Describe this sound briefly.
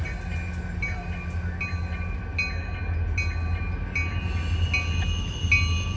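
A lashup of EMD diesel locomotives passing close under power.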